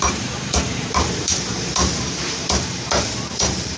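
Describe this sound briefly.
Cleaver chopping grilled fish on a thick wooden chopping block.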